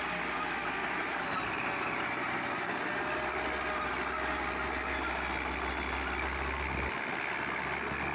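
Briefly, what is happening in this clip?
Heavy diesel earth-moving machinery running steadily under load.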